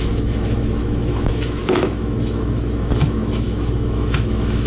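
Kitchen handling sounds while seasoning raw fish fillets on a wooden cutting board: a sharp click, then a clatter about two seconds in as the Old Bay tin is handled and set down, followed by a few soft taps. A steady low hum runs underneath.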